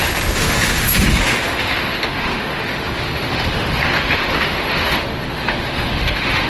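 Wind buffeting the microphone, with scattered light ticks and one thump about half a second in.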